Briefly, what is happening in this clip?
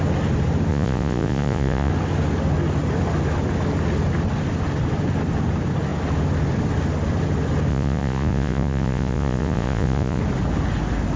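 Small motorboat's engine running steadily, a constant low hum over the wash of water and wind on the microphone.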